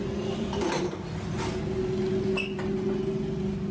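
Sharp metal clinks and knocks at a lathe as a crankshaft is clamped in the chuck with a chuck key and the chuck guard cover is closed, the loudest about a second in. A steady electric motor hum runs underneath.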